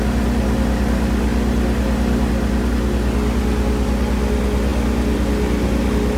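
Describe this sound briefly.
Viking aircraft engine of a Rans S-12 running steadily, a dense drone of several steady tones.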